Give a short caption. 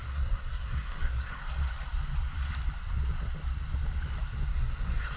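Creek water heard through a camera in a waterproof housing that is dipped underwater.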